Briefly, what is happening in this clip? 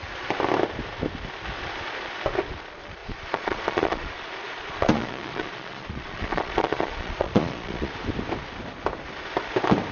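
Professional aerial firework display.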